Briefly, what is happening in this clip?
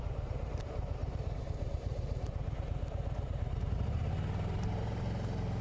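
Harley-Davidson V-twin motorcycle engine loping unevenly at low speed.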